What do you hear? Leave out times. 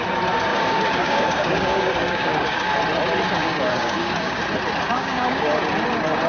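Engine of a Hanomag WD steel-wheeled tractor running steadily under load as it pulls a plough, mixed with the voices and chatter of people around it.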